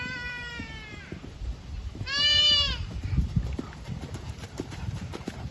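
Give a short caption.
Two drawn-out, high-pitched bleat-like calls.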